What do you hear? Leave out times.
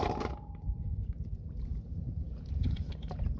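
Hands sloshing and splashing in shallow muddy water.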